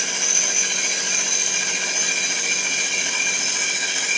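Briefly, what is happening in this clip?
TJ1530 CNC wood-turning lathe cutting a wooden spindle: a steady machine run with several high, steady whining tones over the hiss of the cutter shaving the spinning wood.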